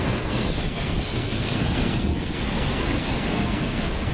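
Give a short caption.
Violent storm: strong wind thrashing trees and heavy rain, heard as a loud, steady rush, with wind buffeting the microphone and adding a low rumble.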